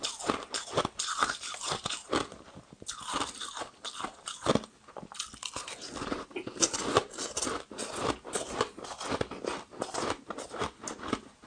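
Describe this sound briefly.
Close-up crunching and chewing of a frosted ice ball being bitten.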